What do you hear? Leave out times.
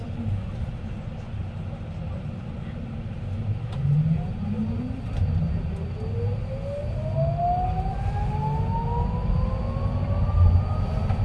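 Subway train pulling away from a station.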